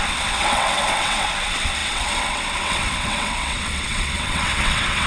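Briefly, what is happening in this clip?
Wind rushing over a helmet camera's microphone while a wakeboard planes across lake water, its spray hissing as it cuts turns, with a few sharp knocks.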